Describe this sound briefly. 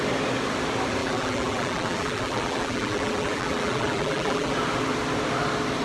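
Steady hum and hiss of running ventilation, even throughout, with a faint low drone under it.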